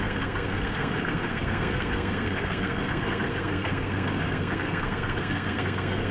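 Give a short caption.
Kubota combine harvester running steadily while cutting rice: a constant diesel engine hum mixed with the noise of its cutting and threshing machinery.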